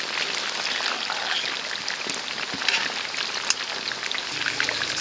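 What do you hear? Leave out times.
Bone-in beef chops sizzling and crackling in hot oil in a black wok, with many small pops and spits.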